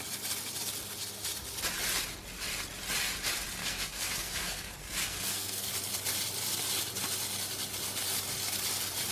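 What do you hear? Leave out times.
Crinkling of thin disposable plastic gloves and rustle of dried seaweed sheets as hands press seasoned rice onto the seaweed and roll it up, with small clicks and handling noises throughout.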